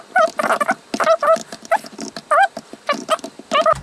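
Fast-forwarded laptop typing: quick keyboard clicks and a voice pitched up by the speed-up into short squeaky chirps, several a second.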